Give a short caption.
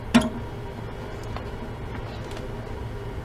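Wood lathe running with the turned wooden piece spinning under the polishing cloth.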